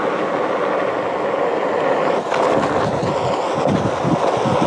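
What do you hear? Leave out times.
Onewheel Pint electric board riding along pavement: the hub motor's steady hum and the tyre rolling.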